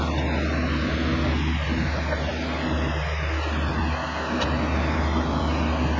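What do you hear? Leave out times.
A steady low mechanical hum, like a running fan or motor, that shifts slightly in level a couple of times.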